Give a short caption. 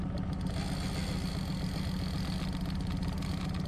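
Boat outboard motor running steadily under way.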